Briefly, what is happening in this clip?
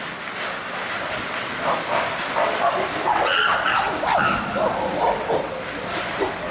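Chimpanzees calling.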